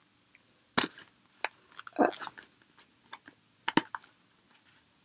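A few faint clicks and crinkles from a pack of carbon paper being handled, the sharpest about half a second in and again about three and a half seconds in.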